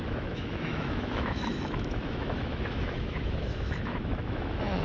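Wind buffeting the microphone: a steady, dense low rumble, with faint clicks now and then.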